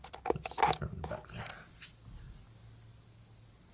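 Handling noise from hands and the phone moving over a guitar's body: a quick run of clicks, taps and rubbing, over in about two seconds.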